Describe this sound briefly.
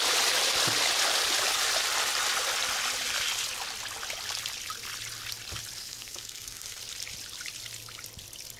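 Water gushing out through the open door of a front-loading washing machine filled to the brim and splashing onto stone steps, dying away to a trickle and a few drips.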